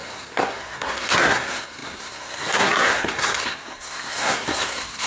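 Plastic packaging crinkling and rustling in several irregular bursts as it is pulled off a part of the chair.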